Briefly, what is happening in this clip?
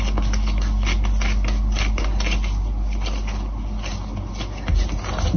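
Hands kneading a soft ball of puff pastry dough on a floured stone countertop.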